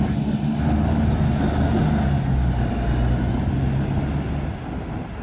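Double-decker diesel bus engine running steadily as the bus crosses the level crossing and moves off, fading near the end.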